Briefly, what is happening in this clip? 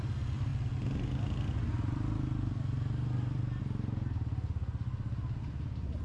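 Street traffic: motorcycle and motorized tricycle engines running close by in a steady low rumble.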